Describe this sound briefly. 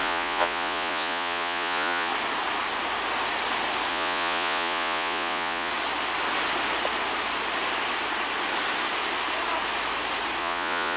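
Steady rushing hiss of surf on a sandy beach.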